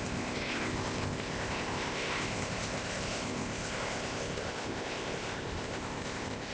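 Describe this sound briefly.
Wind buffeting the microphone over steady road and engine noise from a vehicle travelling at speed.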